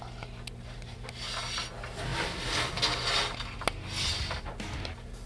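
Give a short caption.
Nile monitor lizard chewing a rat: rasping, crunching bites with a few sharp cracks of bone.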